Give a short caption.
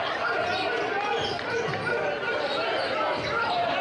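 Basketball being dribbled on a hardwood gym floor.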